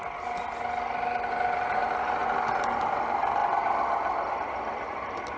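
A 1:32 scale battery-powered model of the Burlington Zephyr running past, its wheels rolling on the track with a steady whir and a faint whine, growing louder to a peak about halfway through and then easing off.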